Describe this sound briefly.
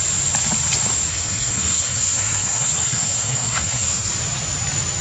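Steady outdoor ambience: a low rumble and even hiss with a thin, steady high-pitched whine, and a few faint ticks.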